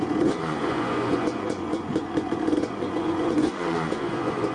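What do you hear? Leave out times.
1995 Honda CR250's single-cylinder two-stroke engine running at a fast, crackling idle, still warming up after a cold start. Several short throttle blips lift the revs, and each one falls back to idle.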